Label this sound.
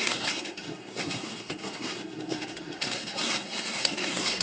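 squirrel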